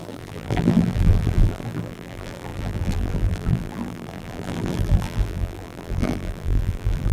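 Low, gusting wind rumble on the microphone aboard a small fishing boat, with water moving against the hull; it swells and fades several times, with a few faint ticks.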